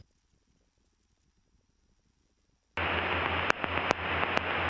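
Aircraft radio audio heard through the intercom: a quiet gap of about three seconds between loops of an automated weather broadcast, then a steady hiss of radio static with scattered clicks and a low hum as the broadcast frequency comes back.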